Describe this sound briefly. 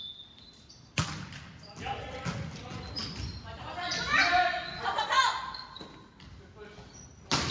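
Volleyball rally in a gymnasium.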